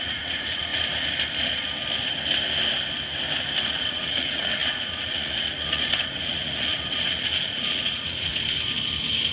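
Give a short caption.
Cat 299D compact track loader with a Denis Cimaf mulching head running hard: diesel engine rumble under a high-pitched whine from the machine and its mulcher.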